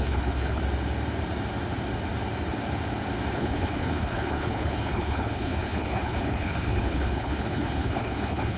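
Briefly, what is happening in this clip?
Diesel engines of a Hitachi hydraulic excavator and a dump truck running steadily while the excavator digs and loads soil.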